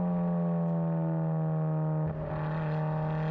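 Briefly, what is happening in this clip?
Volkswagen Mk6 GTI's turbocharged 2.0-litre four-cylinder, heard right at the tailpipe through a 3-inch CTS downpipe and a 2.5-inch Rev9 cat-back with only the resonators. The car accelerates.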